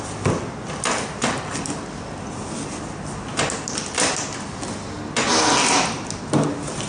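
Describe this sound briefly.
Aftermarket plastic fuel tank on a Yamaha Banshee quad being worked loose from the frame: several short scraping and rubbing bursts with a few light knocks as it is shifted and twisted.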